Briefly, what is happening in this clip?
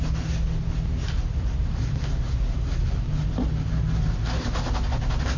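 Cotton rag rubbing cream shoe polish into a black leather boot.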